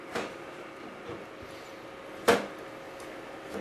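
Chef's knife knocking on a cutting board as a red bell pepper is cut into chunks: a few separate knocks, the loudest about two and a half seconds in, over a faint steady hum.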